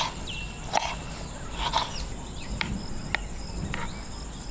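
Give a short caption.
Small kitchen knife chopping capsicum and tomato on a wooden cutting board.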